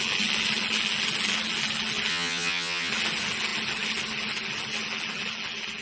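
Arc welding: an automatic wire-fed welding torch building up weld metal on a worn steel pin, a steady hiss over a low hum, gradually fading out in the last few seconds.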